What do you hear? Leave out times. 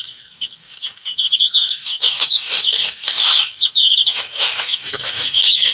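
Silkie chicks peeping nonstop in a dense, high-pitched chorus, with a hen's lower clucks now and then. Scattered short rustles and clicks come from the birds pecking and scratching in dry litter.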